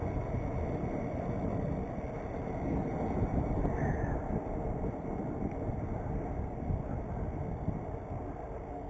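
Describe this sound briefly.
BMX bike being ridden along an asphalt street.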